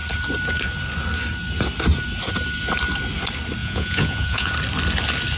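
Close-miked chewing of a mouthful of steak and potato cheese pizza: irregular wet mouth clicks and smacks, about a dozen sharp ones spread through the chewing.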